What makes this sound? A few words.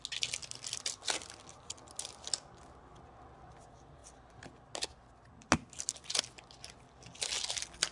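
card pack wrapper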